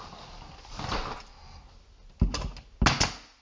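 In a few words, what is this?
nail gun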